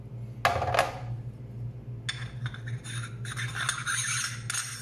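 Metal catch-cup sections of a 1Zpresso K-Plus hand coffee grinder being handled: a knock with a short ring about half a second in, then metal-on-metal scraping as the pieces are rubbed and fitted together over the last few seconds.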